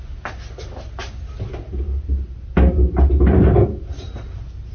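Handling noise from a metal stand and its plastic clamps: scattered light clicks and taps, then a louder scuffing knock about two and a half seconds in as the stand's pole is gripped and moved.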